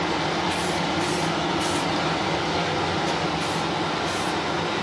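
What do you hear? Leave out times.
A few light handling sounds.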